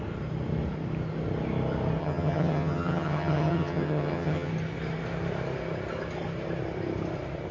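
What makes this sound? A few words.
vehicle engine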